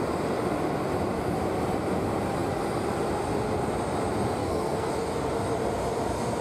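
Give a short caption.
E5 series Shinkansen train moving along the station platform, its motor whine rising slowly in pitch as it picks up speed, over the rush of wheels and air.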